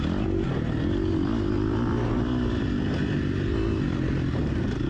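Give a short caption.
GasGas EX 250F dirt bike's single-cylinder four-stroke engine running hard, its pitch rising and falling constantly as the throttle opens and closes.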